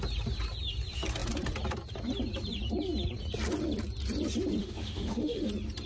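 Domestic pigeons cooing again and again, with fainter higher chirps from other birds over a steady low rumble.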